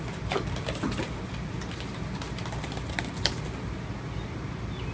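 Light, scattered clicks and taps of kittens' paws and claws on a woven-mesh pet cot and foam floor mats, with one sharper tap a little past the middle, over a steady low hum.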